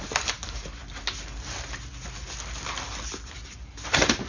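A flattened corrugated cardboard box is rolled and bent by hand against the floor, crackling and rustling as it creases, with a louder burst of crackling about four seconds in. It is being rolled so that it will curve into a half-round.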